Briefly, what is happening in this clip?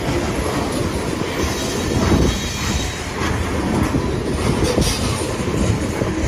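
Loaded coal cars of a freight train rolling steadily past at track side: continuous rumble and clatter of steel wheels on rail, with occasional clanks.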